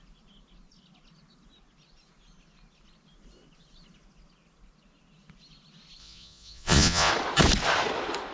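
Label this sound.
shotgun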